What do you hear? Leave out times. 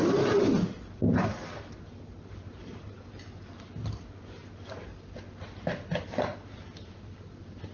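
Kitchen handling sounds: a spoon clicking and scraping against a plastic mixing bowl in quick strokes as a sauce is stirred, stopping suddenly. Later come a few quieter knocks and one brief louder rub.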